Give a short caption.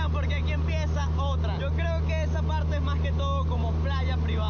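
Steady low drone of a small plane's engine and propeller, heard inside the cabin in flight, with a man's voice over it throughout.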